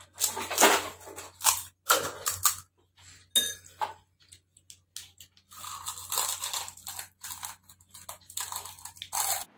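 Crisp panipuri (gupchup) shells cracked open with the fingers and crunched while eating: a quick, irregular run of sharp crunches that thins out near the end.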